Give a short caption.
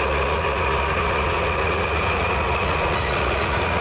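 Diesel locomotive running as it shunts freight wagons.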